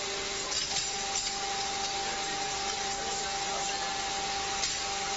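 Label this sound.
machinery hum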